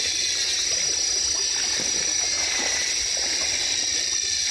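Steady chorus of insects in the marsh vegetation: a constant high-pitched buzz.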